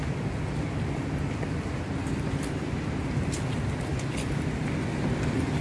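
A steady low rumble with faint scattered clicks.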